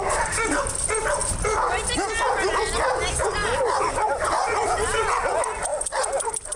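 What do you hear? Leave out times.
Many dogs barking and yipping at once, a dense overlapping chorus that never lets up.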